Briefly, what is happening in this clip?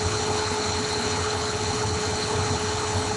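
Proto-Trak CNC lathe running at 340 RPM as a carbide insert takes light facing passes on a D2 tool steel part. Spray-mist coolant hisses steadily over an even hum from the machine's drive.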